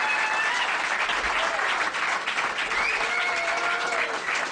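Audience applauding, with a few held cheers over the clapping, easing off slightly near the end.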